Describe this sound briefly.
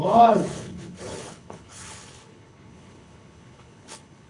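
Pencil strokes on paper on a drawing board: a soft scratching rub in several short spells.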